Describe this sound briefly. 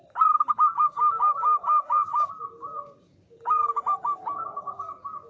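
Male zebra dove (perkutut) singing in high breeding condition.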